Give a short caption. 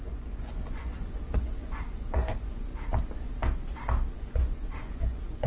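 Ink pad dabbed again and again onto a rubber stamp on a clear acrylic block, inking the stamp: a run of light, irregular taps and clicks.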